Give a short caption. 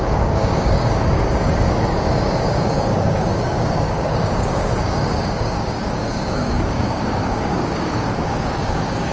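Jet engines of an Airbus A320-211 (CFM56-5A turbofans) at takeoff thrust as the airliner accelerates away down the runway and climbs out, a steady distant rumble that slowly fades.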